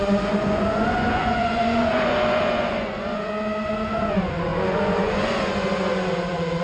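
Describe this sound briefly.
ImpulseRC Alien FPV racing quadcopter's motors and propellers whining, heard from its onboard camera, the pitch rising and falling with the throttle.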